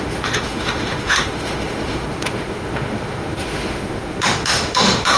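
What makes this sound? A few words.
hammer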